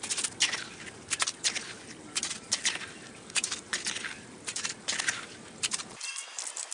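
Steel trowel scraping and pressing wet cement mortar into a wooden form: a run of short, sharp scraping strokes, roughly one to two a second.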